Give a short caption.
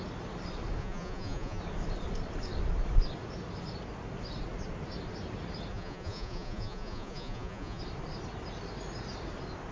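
Outdoor ambience: many small birds chirping in quick, high twitters throughout, over a low, uneven rumble that swells and fades.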